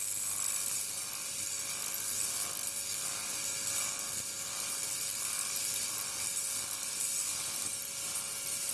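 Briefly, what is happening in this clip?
Ultrasonic transducer running in a beaker of water: a steady hiss with a steady mid-pitched tone through it, from the driven water and its cavitation bubbles.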